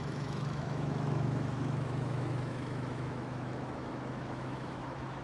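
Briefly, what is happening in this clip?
Articulated tram rounding a turning loop at low speed: a steady running rumble with a low motor hum.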